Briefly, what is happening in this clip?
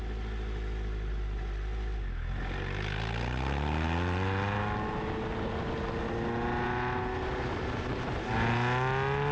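Supercharged four-cylinder engine of a Lotus Exige S with an aftermarket exhaust header, pulling hard through the gears: the engine note climbs and drops sharply at each of about three upshifts.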